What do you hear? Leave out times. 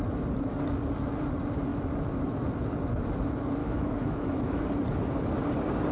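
Steady rolling and wind noise from a bicycle moving along an asphalt road, with a constant low hum underneath.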